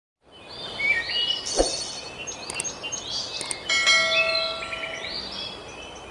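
Birds chirping and twittering over background ambience, with a bell-like chime struck about four seconds in and ringing for over a second. There is a short thump a little under two seconds in.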